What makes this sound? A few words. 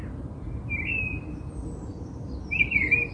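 bird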